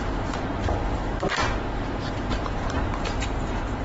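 A deck of tarot cards being shuffled by hand: a run of soft card slides and taps, with one louder swish about one and a half seconds in.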